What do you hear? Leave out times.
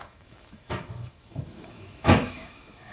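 A few light knocks and clicks in a quiet small room.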